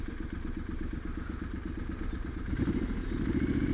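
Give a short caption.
Triumph SS 900 motorcycle's engine running as the bike is ridden along a town road in slow traffic.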